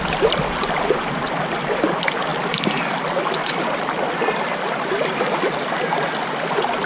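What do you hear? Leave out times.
Shallow river water running steadily over a stony bed.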